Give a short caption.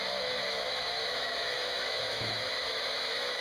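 A power drill runs continuously at a steady pitch in a narrow cave shaft.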